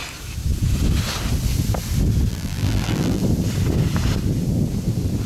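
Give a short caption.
Skis scraping and hissing across steep, firm snow in a series of turns.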